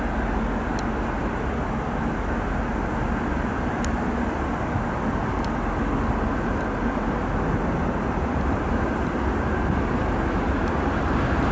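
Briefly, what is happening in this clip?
ChME3T shunting diesel locomotive, with its six-cylinder K6S310DR diesel engine, running as it draws a freight train toward the listener.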